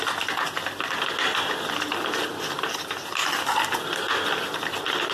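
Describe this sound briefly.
Irregular light plastic clicks and taps from a GoXtreme REBEL action camera's clear waterproof housing and its plastic mount being handled and worked apart by hand.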